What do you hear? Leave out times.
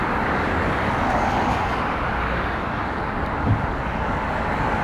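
City street traffic: cars passing on a wet, slushy road, a steady hiss of tyres that swells slightly a couple of times.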